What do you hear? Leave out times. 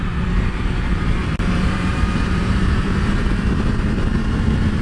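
Sport bike engine running at a steady cruise under heavy wind rush on the microphone.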